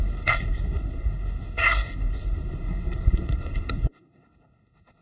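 A cat meows twice, two short wavering calls about a second and a half apart, over a steady low background noise. The sound cuts off about four seconds in.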